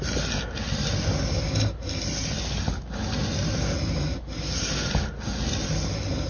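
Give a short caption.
Spyderco Para 2 Wharncliffe steel blade stroked back and forth across a wet, roughly 600-grit sharpening stone in freehand sharpening, a repeated rasping scrape.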